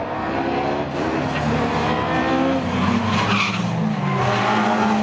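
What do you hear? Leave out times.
Honda Civic hatchback race car's engine revving hard, its pitch rising and falling again and again as it accelerates, brakes and shifts through a tight course, with tyres squealing in the corners.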